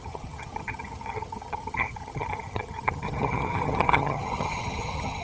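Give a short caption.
Scuba diver's regulator breathing underwater.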